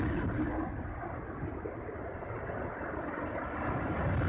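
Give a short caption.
Loud jet noise from a Eurofighter Typhoon FGR4's twin EJ200 turbofan engines as it flies its display.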